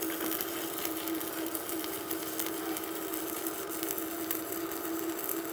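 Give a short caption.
Stick (arc) welding: an electrode arc from a Boss ARC210E inverter welder at about 150 amps crackling steadily on thick steel plate.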